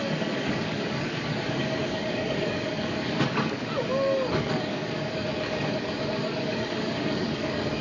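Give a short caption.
A vehicle running steadily.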